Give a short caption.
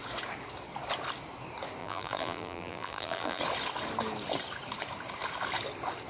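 A dog wading through shallow water, its legs splashing and sloshing irregularly with each step.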